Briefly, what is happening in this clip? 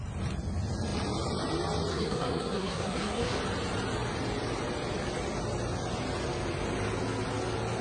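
Massed muscle-car engines running together in a dense, deep rumble.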